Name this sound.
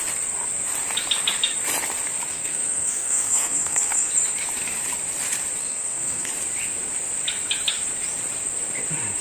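insects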